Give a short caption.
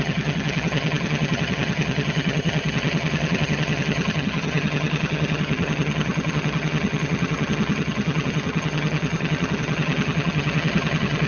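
Small engine running steadily at an even speed with a fast, regular putter.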